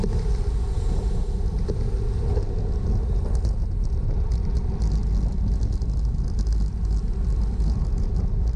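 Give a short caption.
Wind rushing over a GoPro's microphone on a bicycle at race speed: a steady, loud low rumble, with scattered light clicks.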